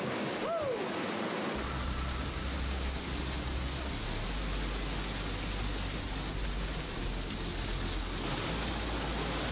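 Waterfall pouring into a rock pool: a steady rush of falling water whose tone shifts abruptly about one and a half seconds in and again near the end. There is a brief rising-then-falling call about half a second in.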